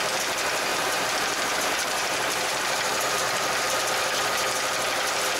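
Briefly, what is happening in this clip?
A tractor's engine running steadily under load together with a tractor-drawn round baler at work, its pickup gathering rice straw: one loud, unbroken mechanical din with no change in pace.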